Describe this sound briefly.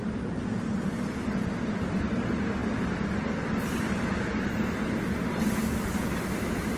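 Seoul Metro Line 1 rheostatic-control electric train pulling away.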